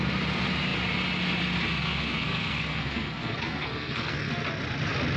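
Heavy diesel engine noise from an excavator moving a truck loaded with logs. A low engine drone fades about one and a half seconds in, leaving a broad rumble with a few short knocks near the end.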